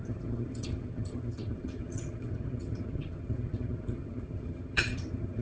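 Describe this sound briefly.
Two six-week-old kittens eating wet minced food from bowls: a steady run of small clicks from chewing and lapping.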